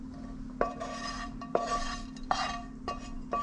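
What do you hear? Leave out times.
Cooking utensils clinking and knocking against cookware while food is stirred and handled.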